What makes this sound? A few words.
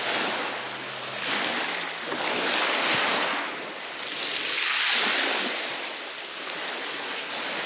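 waves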